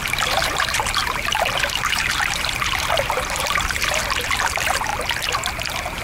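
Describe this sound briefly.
Steady rain: a dense patter of small drops with trickling water, and a faint steady high tone underneath.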